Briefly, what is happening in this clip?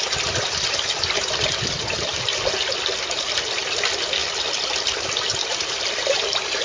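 Water steadily splashing and trickling into a koi pond from its filter return and small waterfall.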